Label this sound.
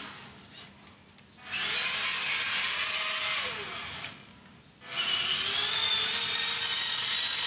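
RC truck motor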